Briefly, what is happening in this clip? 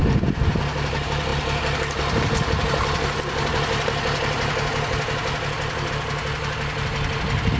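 Fire truck engine idling steadily, a constant low hum.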